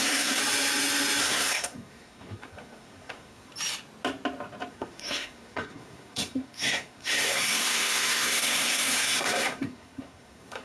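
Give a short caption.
Cordless drill-driver backing screws out of an aluminium cover panel.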